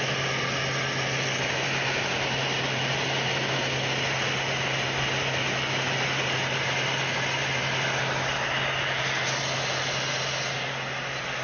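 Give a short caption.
Steady hissing roar of a gas torch flame heating a thermoelectric module.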